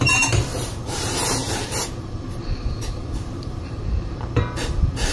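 Milk tea with ginger boiling hard in a stainless steel pot on a gas stove: a bubbling hiss over a low steady hum, swelling into louder rushes of hissing three times as the tea froths up.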